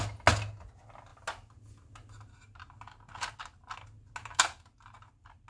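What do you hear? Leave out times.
Irregular sharp plastic clicks and knocks from a green plastic crocodile-head toy being handled and set down on a hard surface.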